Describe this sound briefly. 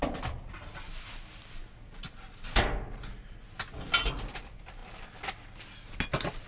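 Discarded goods being rummaged through in a dumpster: hard objects knocking, clattering and clinking against one another in irregular bursts as they are shifted and handled.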